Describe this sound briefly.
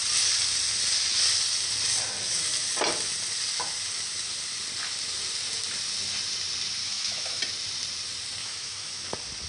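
Onion pieces sizzling in hot oil in a frying pan while a spatula stirs and scrapes them around.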